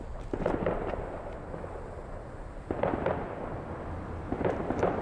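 A German-made MIG Kanonenschlag salute firecracker from Sauer Feuerwerk goes off with a single sharp bang near the end, with echo rolling after it. A few soft knocks come before the bang.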